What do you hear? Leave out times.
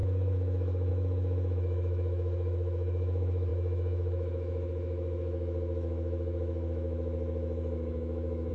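Nissan GT-R R35's twin-turbo 3.8-litre V6 idling through an ARMYTRIX full titanium exhaust after a cold start: a steady, deep drone whose pitch steps down a few times as the fast cold idle settles.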